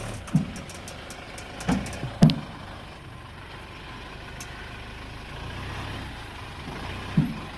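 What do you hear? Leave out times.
Toyota Hilux (N80) engine running low and steady as the truck crawls through deep ruts, with several short sharp knocks and thumps.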